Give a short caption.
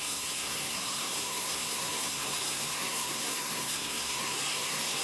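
Band sawmill running, its blade sawing lengthwise through a wet teak log: a steady high hiss with a constant whine.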